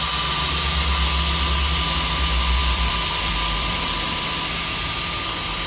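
Neje Max 4 laser engraver with its E80 laser module running while engraving plywood: a steady whirring hiss from the module's twin cooling fans and air flow, with a thin steady whine. Under it runs a low hum that eases about two and a half seconds in.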